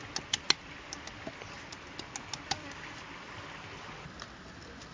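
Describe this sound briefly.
Hands massaging marinade into a raw whole chicken: irregular wet slaps and squelches over a steady background hiss.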